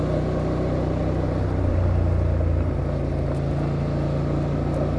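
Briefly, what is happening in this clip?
2023 Honda Transalp XL750's 755 cc parallel-twin engine and exhaust running under way, its pitch climbing gradually as the bike gathers speed.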